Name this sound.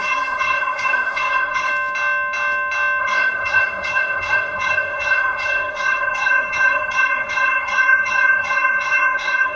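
crossing bell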